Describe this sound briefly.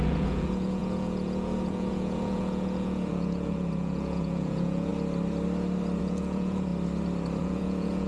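Polaris RZR side-by-side engine running on the trail.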